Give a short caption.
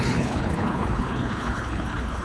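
Street traffic: cars passing on a road, each passing swelling and fading, over a steady low rumble.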